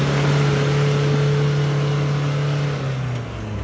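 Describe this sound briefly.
Isuzu D-Max V-Cross pickup's engine revved hard and held at high revs while the truck is stuck in mud, with a strong hiss over it.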